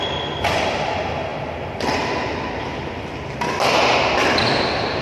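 Badminton rackets striking a shuttlecock in a doubles rally: several sharp hits, roughly one every second and a half, each echoing in a large hall.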